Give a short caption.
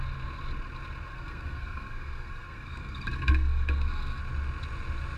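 A car driving along a gravel road, heard from close to the vehicle: a strong, uneven low rumble from the engine and the tyres on the loose surface, with scattered sharp knocks from stones and bumps.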